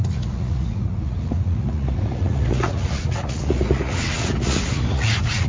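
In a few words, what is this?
rag wiping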